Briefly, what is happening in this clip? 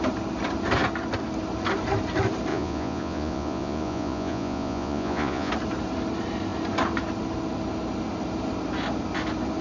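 JCB backhoe loader's diesel engine running steadily under work.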